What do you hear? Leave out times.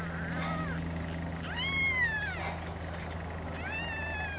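Newborn kittens mewing.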